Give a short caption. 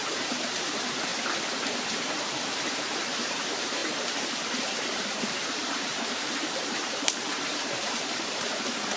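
Steady rush of running stream water.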